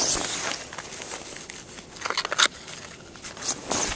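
Gloved hands picking up and opening a cardboard box of firecrackers: scattered crunches, clicks and rustles, busiest a little past two seconds in.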